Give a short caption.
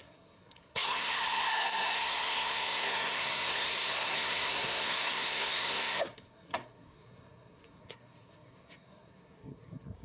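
Handheld power tool spinning out the AC compressor's mounting bolts in three long runs, each a steady whine that settles a little lower in pitch just after it starts. After the third run stops, a few light clicks of handling.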